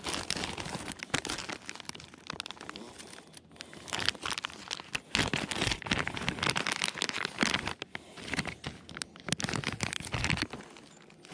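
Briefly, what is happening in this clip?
A clear plastic bag and soft-plastic bait packs crinkling and rustling as hands rummage through them, in irregular crackly handling noise.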